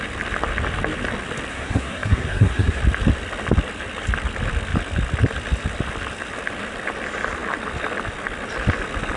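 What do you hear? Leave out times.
Mountain bike rolling down a dirt trail.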